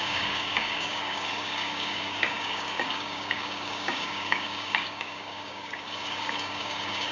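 Onion-and-capsicum gravy sizzling in a non-stick kadai as it is stirred with a wooden spatula, with scattered light knocks of the spatula against the pan.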